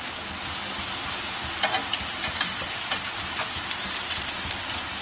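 Buttered bread slices sizzling on a hot ridged grill pan, a steady hiss with scattered small crackles, as the second side toasts.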